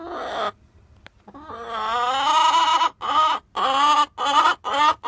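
A hen calling loudly: two short squawks, then a long drawn-out call that rises and falls, then five quick short squawks about two a second. It is the fussing of a hen ready to lay that is kept from the nest box she wants.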